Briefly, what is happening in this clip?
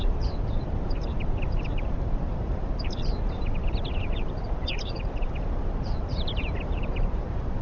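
Small songbirds calling throughout: many short, high chirps and quick downward-sweeping notes. Underneath runs a steady low background rumble.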